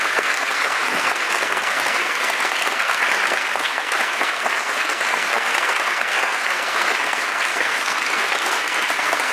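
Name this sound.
applause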